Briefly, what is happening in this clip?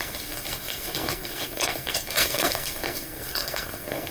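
A small cardboard earbud box being handled and opened: light paper and card rustling and scraping.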